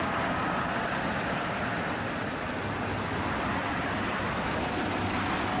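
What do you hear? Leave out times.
City road traffic: cars and buses driving past on a busy street, a steady hum of engines and tyres.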